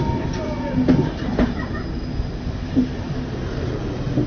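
Passenger train running on the rails: a steady rumble of wheels with irregular sharp clanks and clicks, about five of them.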